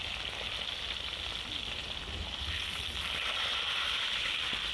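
Tomahawk steaks sizzling as they sear on a Cadac Skottel Braai gas griddle, a steady hiss with a few faint clicks. The sizzle grows louder about three seconds in, as a steak is turned onto the hot pan.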